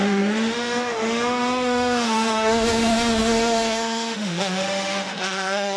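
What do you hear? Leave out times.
Rally cars, among them Lada saloons, passing one after another at full throttle, their engines revving up and dropping back again and again through gear changes, with bursts of tyre noise.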